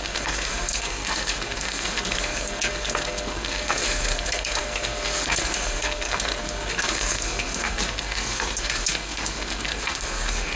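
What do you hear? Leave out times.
A 7x12 mini lathe running slowly, winding wire into a coil spring on a mandrel in its chuck, with the change wheels driving the feed: a faint steady running noise with frequent irregular light ticks and clicks.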